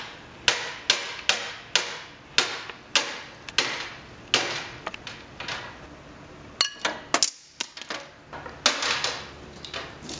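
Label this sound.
knocking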